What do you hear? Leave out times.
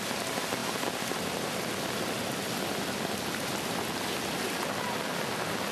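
Steady rushing of a river in flood, fast muddy water churning and foaming.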